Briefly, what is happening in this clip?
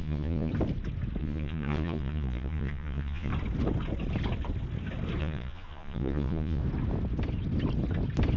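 Wind buffeting the microphone on an open boat.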